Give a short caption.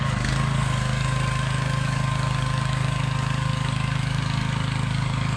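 AGT QH12R mini excavator's small engine running steadily as the machine is operated.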